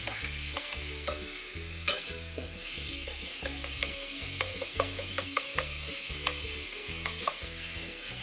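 Ground meat, chopped onion and carrot sizzling in oil in a deep frying pan, stir-fried with a turner that scrapes and taps against the pan many times.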